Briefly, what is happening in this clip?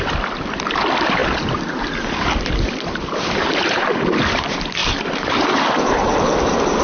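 River current rushing and swirling around a wading angler's legs.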